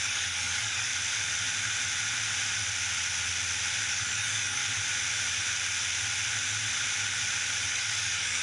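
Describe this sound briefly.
Piper Warrior's Lycoming O-320 four-cylinder engine and propeller running steadily in flight, under a loud, even rush of air over the airframe.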